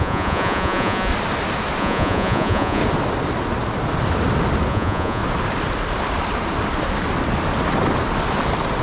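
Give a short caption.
Steady rush of wind and sea waves, with wind buffeting the microphone.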